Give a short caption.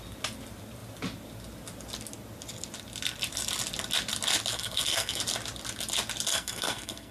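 Card packaging being handled and opened: scattered clicks and rustles of a Bowman Sterling box and sealed pack, with one sharp snap.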